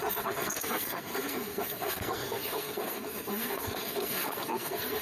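Dogs panting, short breaths in quick succession.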